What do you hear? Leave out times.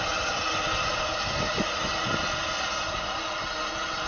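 Peckett 0-4-0 tank steam locomotive simmering as it moves slowly off.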